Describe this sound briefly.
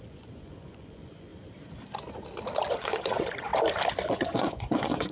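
Close rustling and a run of small clicks as hands work a fishing hook lodged through denim jeans at the knee.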